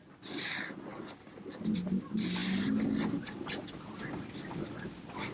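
Marker pen drawing on flip-chart paper: a few faint scratchy strokes, the longest about two to three seconds in, followed by light ticks as the pen touches down.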